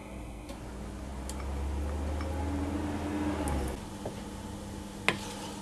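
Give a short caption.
Silicone spatula scraping soured cream out of a glass pot into a bowl of melted chocolate mixture.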